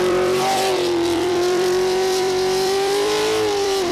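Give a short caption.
Commodore ute's engine in a burnout, held at high revs for long stretches over the noise of spinning tyres. The revs dip and climb back a few times.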